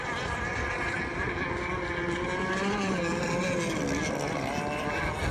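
Racing boat engines running at high revs as the boats race around the course, their pitch wavering and dipping about three to four seconds in as a boat passes.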